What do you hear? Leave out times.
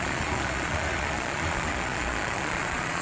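Small Thai-built tracked corn harvester's engine and machinery running steadily as it cuts through the field, a continuous even noise.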